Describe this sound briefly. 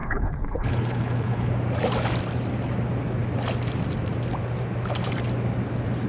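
Boat on the river: a steady low hum from the boat's motor under water rushing along the hull and wind on the microphone, with a few scattered knocks.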